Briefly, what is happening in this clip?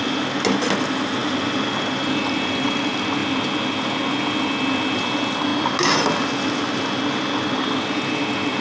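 Flour-coated chicken pieces deep-frying in hot oil with a steady sizzle.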